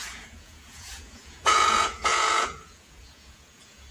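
Telephone ringback tone through a phone's speaker: one double ring, two short buzzing tones close together about two seconds in. It is the sound of an outgoing call ringing, not yet answered.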